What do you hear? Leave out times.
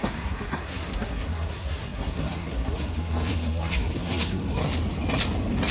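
Freight train boxcars rolling past close by: a steady low rumble of steel wheels on rail.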